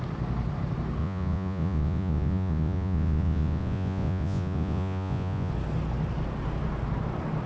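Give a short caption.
Busy city street traffic: a steady wash of passing cars and heavier vehicles.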